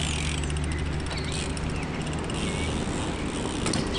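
BMX bike rolling on a concrete skatepark flat, with one sharp knock near the end, over a low steady hum that fades out about halfway through.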